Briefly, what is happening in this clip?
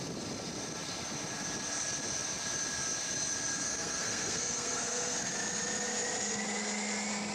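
Turbofan engines of a taxiing Airbus A330 running with a steady jet whine and several held tones.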